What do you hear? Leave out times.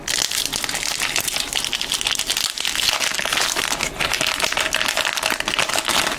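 Topps Stadium Club trading-card pack wrapper crinkling as the pack is opened and handled.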